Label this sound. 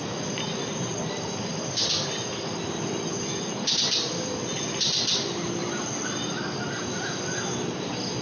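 shrike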